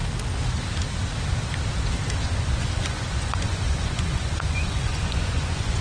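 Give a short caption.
Steady rain, an even hiss over a low rumble, with a few sharp ticks of single drops.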